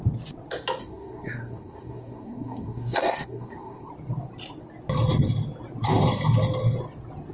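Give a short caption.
Scattered light metallic clicks and scrapes from hands working a homemade metal drill press vise: its screw being turned and a bolt tightened with an open spanner.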